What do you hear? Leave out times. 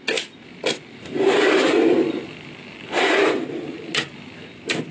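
Small neodymium magnet balls clicking and clacking as they snap together and are pried apart, in quick irregular ticks. A few times a plastic card scrapes and rubs across the layers of balls.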